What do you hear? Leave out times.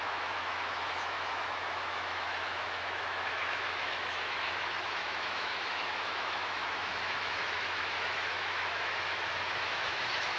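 Consist of six KiwiRail DXC class diesel-electric locomotives under power, their diesel engines drumming in a steady low drone. It grows louder as they approach.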